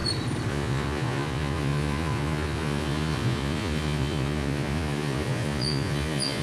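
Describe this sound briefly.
Steady drone of motor scooter engines and dense city traffic heard from among the riders, with no pause or change.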